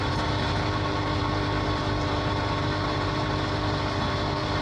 tube radio shortwave longwave noise interference lightning strikes
Listening to the shortwave during a thunder storm, you can hear the lightning strikes introduce short static noises to the signal, captured on an old tube radio with a long antenna.